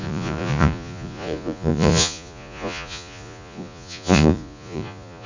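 Glass bottle and small plastic-lidded jars set down on a counter: a few short knocks and clinks, the loudest pair just after four seconds in.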